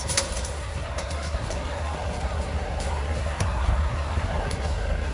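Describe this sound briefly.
Steady low rumble of an idling vehicle engine, with a few short sharp clicks of metal on metal.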